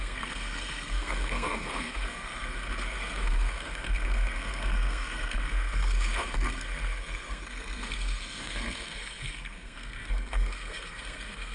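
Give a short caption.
Wind buffeting a helmet-mounted camera's microphone on a drift trike rolling fast down a paved road, with the steady hiss of its hard plastic rear wheels rolling and sliding on the asphalt.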